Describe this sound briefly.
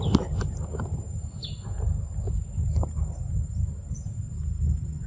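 Outdoor ambience.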